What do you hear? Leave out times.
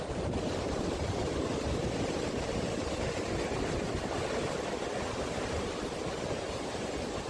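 Ocean surf breaking and washing up a sandy beach.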